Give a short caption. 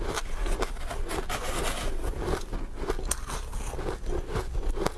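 Close-miked crunching of shaved ice as it is bitten and chewed by mouthful, with a spoon scraping through the ice; a dense, continuous crackle of small crunches.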